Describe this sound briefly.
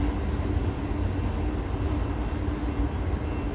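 Freight train cars rolling past, a steady low rumble with wheel and rail noise.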